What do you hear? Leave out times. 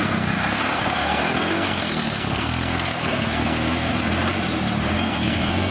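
Small engine of a 1969 Roof Palomino lawn-mower mini jeep running under load as it is driven with the differential locked, its pitch rising and falling again and again as the throttle and speed change.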